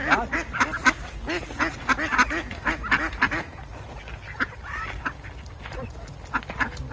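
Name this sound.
duck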